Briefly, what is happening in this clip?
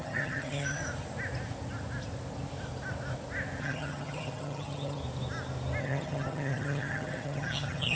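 Birds calling outdoors: a steady scatter of short chirping calls.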